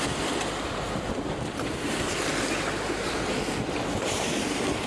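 Loud, steady rush of wind and sea around a Westsail 32 sailboat under way offshore, heard from inside the cabin.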